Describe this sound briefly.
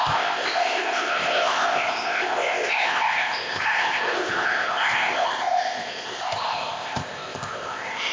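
Gym sound of a basketball game: people talking and calling out throughout, with a basketball bouncing on a hardwood floor now and then, all echoing in a large hall.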